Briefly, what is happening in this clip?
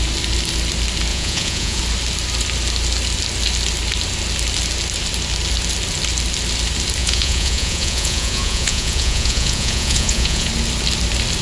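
Chicken, sliced sausage, onion and bell pepper frying in oil in a wok: a steady sizzling hiss with scattered small pops and crackles.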